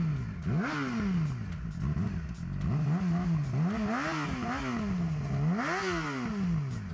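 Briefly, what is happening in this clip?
Yamaha YZF-R6's 600 cc inline-four, fitted with a Toce Double Down slip-on exhaust, blipped repeatedly from idle at a standstill: about seven quick rev rises, each falling back to idle.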